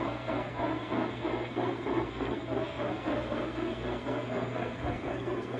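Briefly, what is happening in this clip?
G scale model train rolling across a welded steel truss bridge, with a steady, rapid rhythmic clatter.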